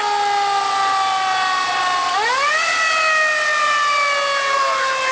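Fire engine's siren sounding in a long wail: its pitch rises at the start and slides slowly down, then winds back up about two and a half seconds in and slides slowly down again.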